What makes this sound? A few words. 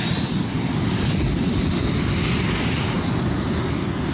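jet engine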